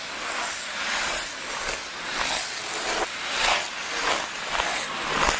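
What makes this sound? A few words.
ice skates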